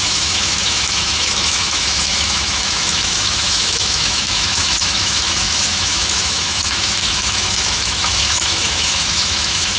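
Steady sizzling hiss with scattered small crackles, like food frying in a pan.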